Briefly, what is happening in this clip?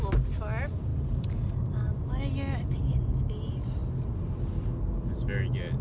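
Road noise heard inside a moving car's cabin: a steady low rumble of engine and tyres.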